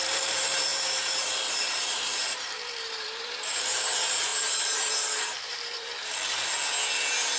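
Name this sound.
angle grinder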